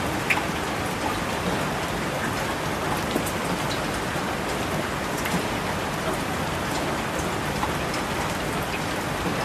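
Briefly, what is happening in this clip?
Steady rain falling, with scattered ticks of single drops.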